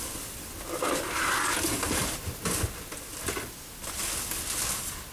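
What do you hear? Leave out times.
Plastic wrapping and paper rustling and crinkling as parts are unpacked from a cardboard box. It comes in irregular bursts.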